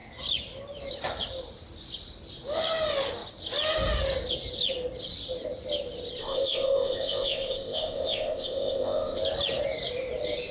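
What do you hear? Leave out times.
Many small birds chirping rapidly and continuously in short, high chirps, over a low, steady wavering tone.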